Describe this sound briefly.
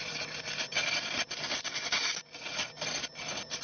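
Wood lathe running while a turning gouge cuts a spinning burl-and-resin urn blank: a continuous rasping, scraping cut over the steady hum of the lathe.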